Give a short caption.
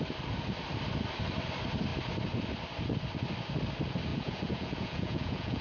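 Steady rumble of a passenger train in motion, heard from aboard a coach hauled by an Alco RSD-39 diesel-electric locomotive.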